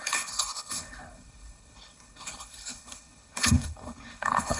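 Hands handling a cardboard board book: a few light clicks as a flap is lifted, one sharp knock near the end, then a hand rubbing across the page.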